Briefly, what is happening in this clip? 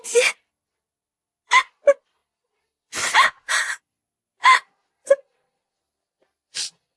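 A woman sobbing in grief.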